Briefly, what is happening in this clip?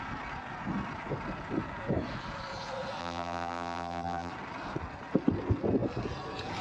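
Sur-Ron electric dirt bike being ridden over grass and dirt: continuous rushing wind and riding noise.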